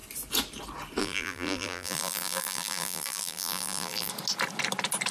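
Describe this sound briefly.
Close-miked chewing of crisp lettuce leaves: a quiet, irregular run of soft crunches and wet mouth clicks.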